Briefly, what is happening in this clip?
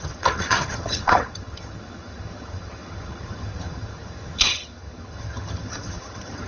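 Scattered small clicks and taps of metal hand tools, forceps and a soldering iron, against a drone flight-controller board during soldering.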